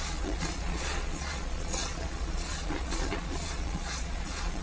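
Metal spatula stirring puffed rice as it dry-roasts in a kadhai: soft scraping and rustling strokes, about three a second.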